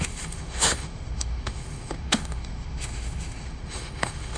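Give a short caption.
Vinyl LP records in plastic outer sleeves being flipped through by hand: a run of short, irregular swishes and clicks as sleeves rub and slap against each other, over a steady low hum.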